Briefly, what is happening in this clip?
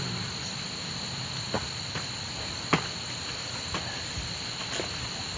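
Wood being sawn by hand.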